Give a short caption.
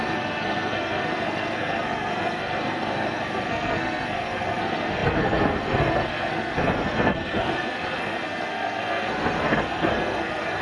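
Engine of the machine lifting the truck body running steadily, with irregular metal knocks and clanks.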